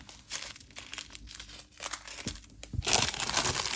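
Thin clear plastic bags crinkling as hands reach into a large bag and pull out small zip-lock bags of diamond-painting drills: light scattered crackles at first, growing louder and denser about three seconds in.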